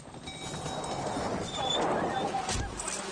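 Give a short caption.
Police car sirens yelping in several separate bursts over steady vehicle rumble.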